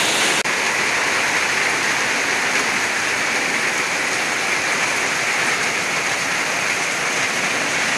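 Heavy rain pouring steadily onto leaves and bare ground, a loud, even hiss.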